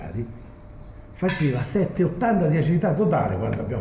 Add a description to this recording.
food gallery-nutrirsi di arte cultura territorio, #foodgallery